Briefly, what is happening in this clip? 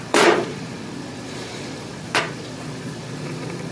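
Wire cutters and a USB cable handled on a plastic table: a few sharp clicks and taps.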